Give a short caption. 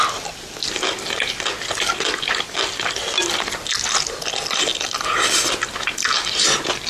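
Close-miked eating sounds: a person biting and chewing food, with a run of sharp, irregular crunches.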